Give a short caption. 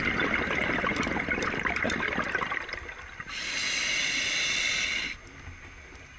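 Scuba diver breathing through a regulator: a short hissing inhale.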